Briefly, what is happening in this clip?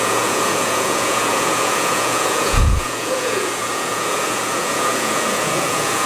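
Handheld hair dryer blowing steadily while drying a small dog's wet coat.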